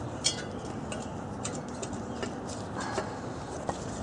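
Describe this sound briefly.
Scattered light clinks and taps as a new steel exhaust pipe and its rubber hanger insulators are handled and fitted onto the pipe's hanger rods.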